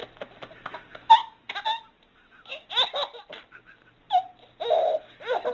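Baby giggling and laughing in short separate bursts with brief pauses between them.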